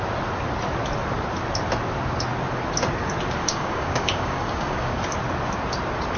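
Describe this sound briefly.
Steady rain hiss with many irregular, sharp drip ticks of raindrops landing close by.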